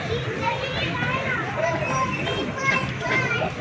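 Distant chatter of many people, with children's voices calling out; no clear words.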